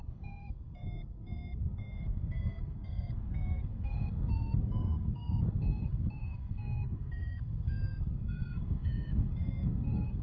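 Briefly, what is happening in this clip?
A paragliding variometer beeping in a steady run of short tones whose pitch steps up and down as the climb rate changes. Underneath is strong, low wind rush on the microphone in flight.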